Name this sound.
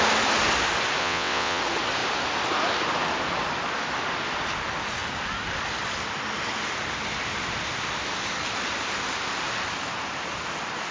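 rain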